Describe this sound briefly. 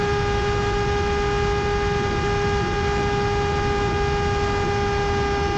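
Steady electric whine with a stack of overtones over a constant rush of noise, recorded aboard a Mini Drak electric FPV flying wing in flight. The pitch holds level throughout.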